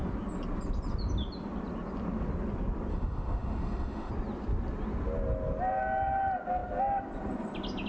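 A distant steam locomotive whistle sounds for about two seconds past the middle, a chord of several tones that steps up in pitch near its end, over a steady low rumble. Small birds chirp about half a second in and again near the end.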